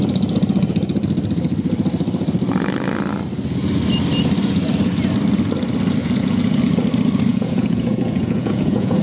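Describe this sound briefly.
Motorcycle engines running steadily as a group of bikes rides past, a low, pulsing exhaust note.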